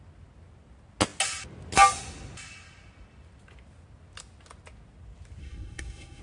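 Rifle shooting: a sharp crack, then a louder report with a short ringing tail under a second later, followed by a few light clicks.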